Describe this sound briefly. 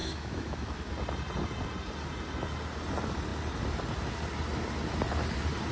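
Busy city road traffic heard during a drive, a steady rush of engines and tyres.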